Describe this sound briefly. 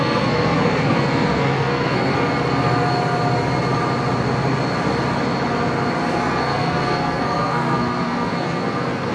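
Three EMD diesel locomotives passing under heavy load, engines running hard with a deep steady rumble and a thin high whine on top, as they fight up a grade on slick, snowy rail. Wheels rolling on the rails follow as the tank cars go by.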